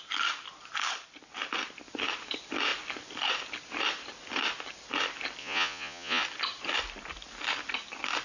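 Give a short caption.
Close-miked chewing of loaded tortilla-chip nachos.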